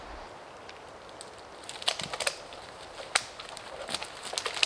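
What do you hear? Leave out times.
Dead wood cracking and dry bracken crunching underfoot as a dead branch is pulled down.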